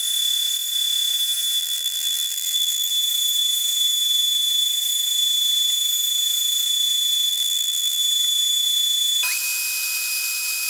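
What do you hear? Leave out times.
Wood routers cutting birch plywood: a steady, loud high-pitched whine with hissing cutter noise, which jumps abruptly to a different pitch several times.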